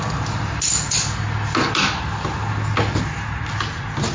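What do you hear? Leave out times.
Scattered clicks and knocks of hands working the factory charge pipes and plastic fittings off the stock intercooler.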